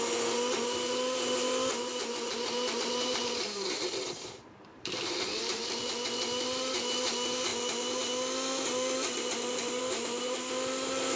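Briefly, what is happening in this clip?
Electric mixer grinder (mixie) running loud, grinding soaked urad dal and rice with a little ice water into batter.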